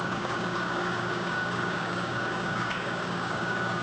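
Lottery draw machine's air blower running with a steady hum and a faint whine while the last ball is blown up into the capture chamber; one faint click about three seconds in.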